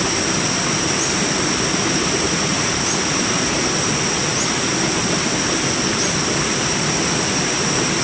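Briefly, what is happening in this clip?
Steady rush of a shallow stream's rapids running over rocks.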